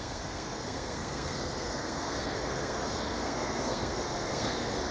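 Steady rushing background noise with no distinct events, growing slightly louder over the few seconds.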